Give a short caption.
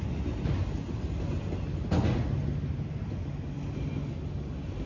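Freight train of enclosed autorack cars rolling past at close range: a steady rumble of wheels on rail, broken by a few sharp clacks.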